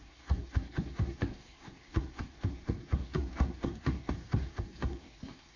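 A kitchen knife chopping onion and garlic on a plastic cutting board: a rapid, even run of knocks, about four a second, that thins out near the end.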